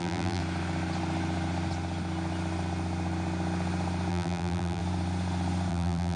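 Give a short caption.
Heavy diesel engine of road-construction machinery, a motor grader or road roller, running steadily at an even pitch.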